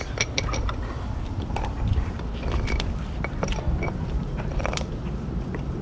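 Siberian husky gnawing on a bone, her teeth cracking and crunching on it in irregular clusters of sharp clicks.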